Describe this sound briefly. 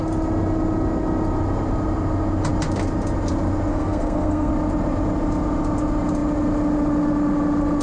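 Pro Mod 1967 Mustang's race engine running at low speed as the car rolls along, heard from inside the caged cockpit. The engine note drifts slowly in pitch.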